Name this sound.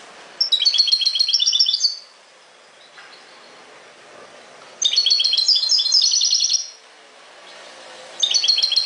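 goldfinch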